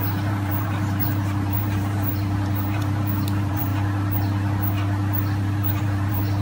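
A steady low hum, with faint light ticks every half second or so.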